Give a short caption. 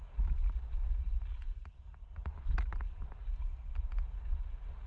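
Mountain bike running fast down a dry dirt downhill trail: wind buffets the microphone in a constant low rumble, over tyre noise on the loose dirt and frequent sharp rattles and knocks as the bike hits bumps.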